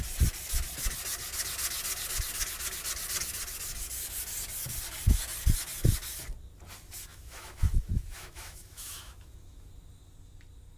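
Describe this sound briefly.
A maroon Scotch-Brite pad scrubbed by hand over painted sheet metal in quick strokes, scuffing it so the new paint will bite.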